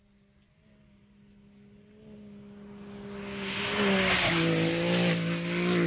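Race side-by-side UTV approaching fast on a dirt course and passing close by. Its steady engine note grows louder, then drops in pitch as it goes past, with a rush of tyre and dirt noise. The sound cuts off suddenly near the end.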